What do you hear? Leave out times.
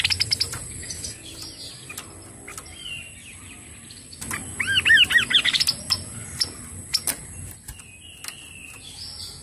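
Chestnut-capped babbler (kaso-kaso) singing.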